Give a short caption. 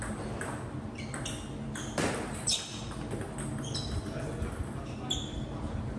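Table tennis balls striking bats and tables: many quick, irregular clicks, each with a short high ring, with a few louder hits among them.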